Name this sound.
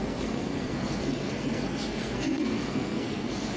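knife cutting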